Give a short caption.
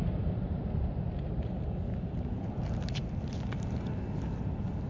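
Wind rumbling on the microphone: a steady low rush.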